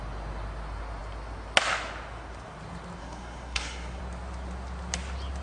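A crane's engine running steadily, with one sharp loud crack about one and a half seconds in and two lighter snaps after it.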